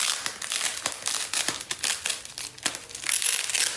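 Foam packaging wrap crinkling and rustling as it is pulled and crumpled off a power supply unit, with a dense run of small crackles and clicks.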